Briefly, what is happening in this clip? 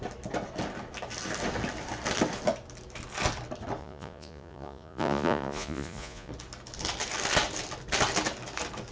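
Sports card packs being torn open and handled: crinkling and ripping of the foil wrappers in several stretches, mixed with clicks and knocks as the cards and packaging are handled.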